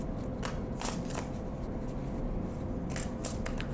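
A deck of tarot cards being handled: cards sliding and snapping against each other in a few short, scattered clicks.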